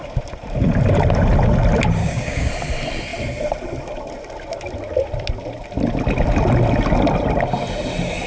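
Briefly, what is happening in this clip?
Scuba breathing recorded underwater through a diver's regulator.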